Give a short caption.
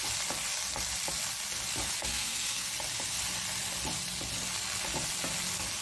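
Shallots, garlic, tomato and dried red chillies sizzling steadily in oil in an iron kadai, stirred with a wooden spatula that scrapes and taps against the pan again and again.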